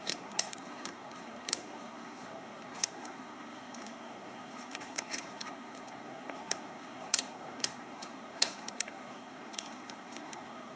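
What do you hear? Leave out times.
Steel lock pick working the pins of a Sargent six-pin cylinder under light tension from a tension wrench: scattered, irregular small metallic clicks and ticks as the pick lifts the pin stacks, over a steady low hum.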